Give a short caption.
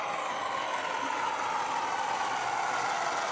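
An OO-gauge model Class 33 diesel and its wagons run along the track.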